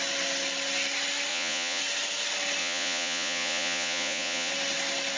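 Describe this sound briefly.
Hydraulic diamond chainsaw, its chain water-cooled, cutting into concrete: a steady, loud grinding with a high, even whine from the saw.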